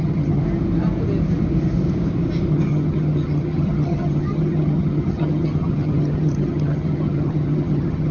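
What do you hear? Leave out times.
Airbus A320-232's IAE V2500 turbofan engines at taxi power heard inside the cabin: a steady low rumble as the airliner taxis. Two brief faint tones.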